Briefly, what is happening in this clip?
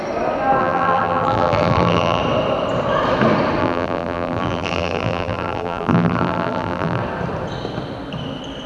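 Sounds of a floorball game in a large, echoing sports hall: sticks and a plastic ball knocking, players' feet on the wooden floor with short shoe squeaks, and players calling out.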